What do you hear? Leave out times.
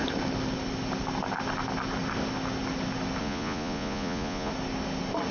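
A steady electrical hum and hiss.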